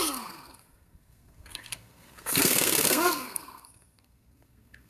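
Pneumatic impact wrench hammering on the lug nuts of a pickup's rear wheel in two bursts about two and a half seconds apart, its whine dropping in pitch as each burst winds down.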